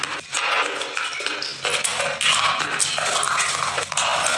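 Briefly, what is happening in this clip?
Chewing and crunching of hard, brittle clay-like slabs, many short crackles.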